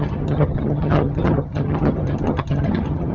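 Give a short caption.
Open military-style Jeep driving along a gravel track: the engine running steadily under a dense clatter of small knocks and rattles from the body and the tyres on gravel.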